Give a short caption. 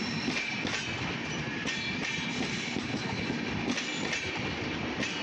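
Indian Railways LHB passenger coaches rolling past close by.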